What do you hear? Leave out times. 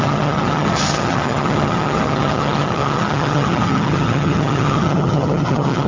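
Steady traffic noise.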